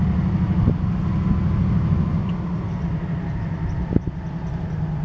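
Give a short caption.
Diesel switcher locomotive's engine running with a steady low drone as it moves slowly with a cut of freight cars.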